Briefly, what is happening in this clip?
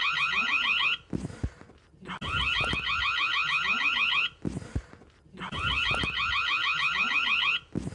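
Indoor electric doorbell ringing over and over.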